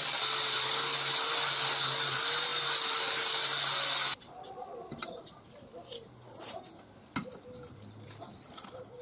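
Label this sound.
angle grinder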